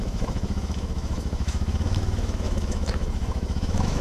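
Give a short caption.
Bajaj Pulsar NS200's single-cylinder engine running steadily as the motorcycle rides over a rough, off-road stretch, with a few scattered knocks and clatter from the bumps.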